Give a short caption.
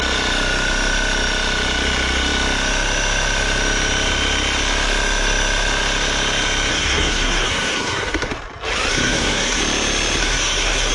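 Chicago Electric reciprocating saw running, its blade cutting down through wooden pallet boards with a steady, high motor whine.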